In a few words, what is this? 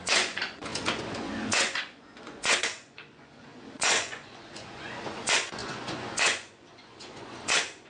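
nail gun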